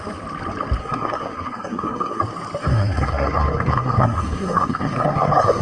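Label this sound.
scuba bubbles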